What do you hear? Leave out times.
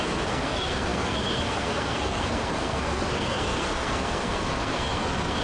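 Outdoor ambience: a steady rush of wind through leafy trees.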